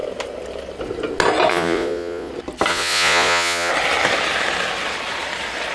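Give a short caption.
Mixing a seasoning sauce in a small ceramic bowl: chili flakes poured in, a run of quick clicks.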